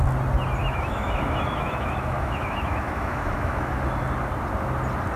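Outdoor ambience of small birds chirping in short warbling phrases over a steady low hum, with low buffeting on the microphone in the first half second.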